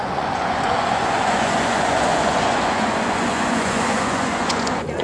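Road traffic: a passing vehicle's tyre and engine noise swelling to a steady rush over a few seconds, then cutting off suddenly shortly before the end.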